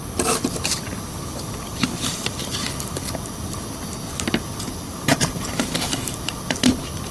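A knife blade pries at the battery contact block in an LG B1300 phone's plastic rear housing, making a series of scattered small clicks and scrapes as the old block is worked loose. The sharpest snap comes about six and a half seconds in.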